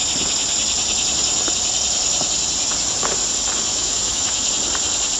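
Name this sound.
insects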